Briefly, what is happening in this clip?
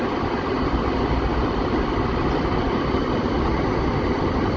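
A DB class 650 Regio-Shuttle diesel railcar pulling away and accelerating past at close range.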